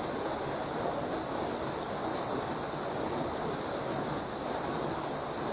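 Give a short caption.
Steady rain falling on a street and roofs, a continuous even hiss with a few sharp ticks of single drips.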